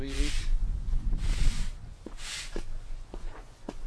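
Footsteps of someone walking along a muddy path, about one step a second, with wind rumbling on the microphone. A short voiced sound comes right at the start.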